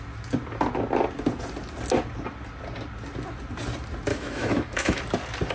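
Cardboard toy box being handled and tipped, with loose parts rattling and knocking around inside it. There are scattered light clicks and one sharp knock about one and a half seconds in.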